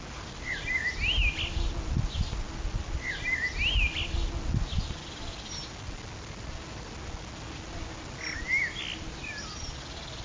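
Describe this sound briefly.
A common blackbird singing unhurried, fluting phrases, three of them with thin higher twitters between, over the faint steady hum of a bumblebee.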